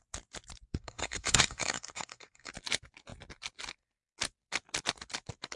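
GAN 13 MagLev 3x3 speed cube being turned fast: rapid, irregular clicking of its layers, with a short pause about three and a half seconds in.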